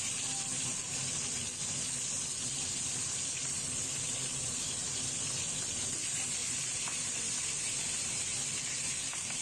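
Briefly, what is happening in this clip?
Fish pieces frying in shallow oil in a nonstick pan, a steady high sizzle, with a spatula now and then scraping and turning them.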